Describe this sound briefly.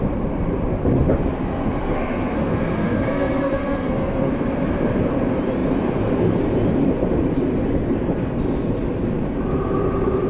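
Tokyo Metro Tozai Line subway train with permanent-magnet synchronous traction motors running through a tunnel, heard from inside the car: a steady rumble of wheels on rail.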